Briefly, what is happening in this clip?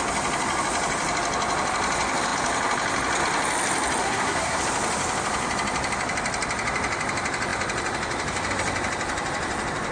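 Steady street traffic noise from a multi-lane road.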